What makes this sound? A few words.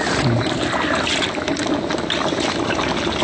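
outdoor ambience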